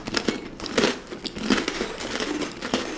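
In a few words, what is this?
chewing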